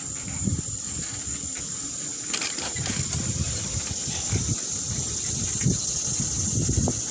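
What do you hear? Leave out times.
Wind buffeting the microphone of a camera moving along a paved path, an uneven low rumble, over insects droning steadily at a high pitch in the surrounding woods.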